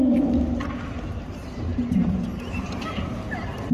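A voice trails off, then a quieter stretch with a few faint knocks, typical of footsteps on a wooden stage deck, before the next voice starts.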